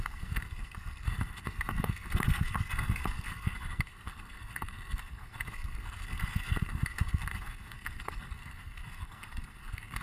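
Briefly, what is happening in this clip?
Trek Remedy 8 mountain bike descending a rough gravel and rock trail at speed: a constant rumble of tyres on loose stones with frequent knocks and rattles as the bike hits rocks and bumps. Heavier clatters come now and then.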